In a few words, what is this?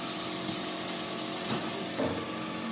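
machinery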